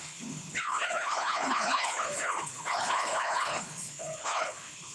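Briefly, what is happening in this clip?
Pugs barking and yipping in quick, irregular bursts, worked up over a toy helicopter. A steady high whine runs underneath.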